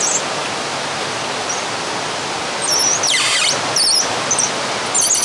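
Hand suction pump drawing stale petrol out of a small engine's fuel tank and squirting it into a plastic can, heard as short hissing spurts over a steady background hiss. A few high wavy chirps come about halfway through.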